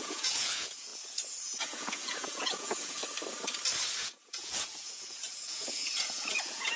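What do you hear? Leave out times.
Electric miter saw making repeated crosscuts through wooden boards; several times its high motor whine falls away as the blade spins down after a cut. Between cuts there are sharp knocks and clatters of the wood being handled and set down.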